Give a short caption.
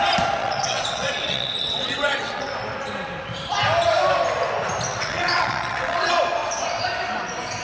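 Volleyball rally in a large gymnasium: the ball struck several times.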